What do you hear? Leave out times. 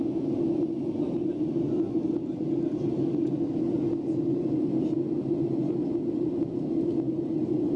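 Steady cabin noise of a jet airliner in flight: the engines and rushing air heard from inside the cabin as a loud, unchanging low drone.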